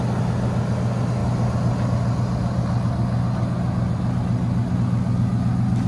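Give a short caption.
2008 Dodge Dakota pickup's engine idling steadily.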